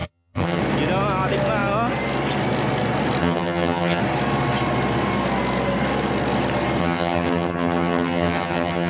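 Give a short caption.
Tractor engine running steadily under load, driving a rear-mounted rotary tiller (rotavator) that churns dry, clodded soil: a constant, even drone.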